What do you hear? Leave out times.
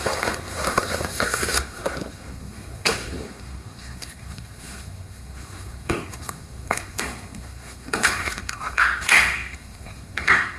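Irregular crinkling, clicking and sticky tearing sounds of hands working plastic slime containers and squeezing soft slime out of a plastic tub.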